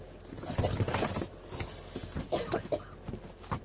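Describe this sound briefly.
Handling noises from cleaning a plastic cat litter pan: a plastic bag rustling and plastic tools knocking against the plastic tub, in irregular clicks and short scrapes.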